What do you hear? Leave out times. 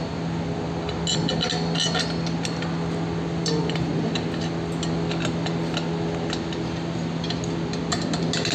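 Sharp metal clinks and taps from steel handle pipes and bolts being handled and fitted together. They come in scattered clusters.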